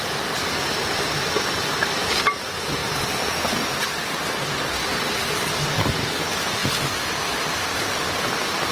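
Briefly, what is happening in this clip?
A pot of goat meat boiling hard on the heat, giving a steady rushing hiss.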